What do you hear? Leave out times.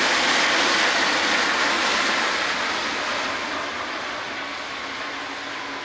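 Boeing 777-200 airliner's jet engines on landing. A high whine slides down in pitch as the plane comes in and passes.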